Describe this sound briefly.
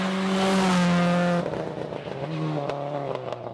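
Rally car engine at full throttle, growing louder as the car closes in.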